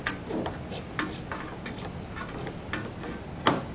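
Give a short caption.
Phillips screwdriver unscrewing a license-plate light screw from a car's bumper: irregular small clicks and scrapes of the tip turning in the screw head, with a few sharper knocks.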